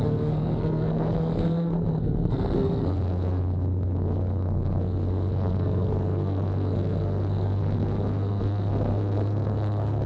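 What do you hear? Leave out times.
Nissan 240SX race car engine heard from the onboard camera, its pitch rising and falling with throttle and gear changes for the first part.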